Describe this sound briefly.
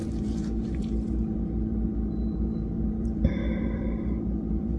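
Steady low hum.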